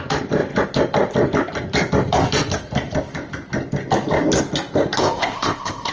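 A fork beating raw eggs in a small ceramic bowl, its tines clicking quickly against the bowl at about five or six strokes a second.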